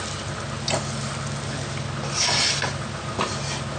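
Wooden spatula stirring and scraping a thin, watery masala gravy in a nonstick pan: wet swishing with a few light knocks and a brief louder scrape a little past the middle, over a steady low hum.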